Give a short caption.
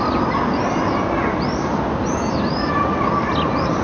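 Many small birds chirping together in a steady stream of short, high chirps.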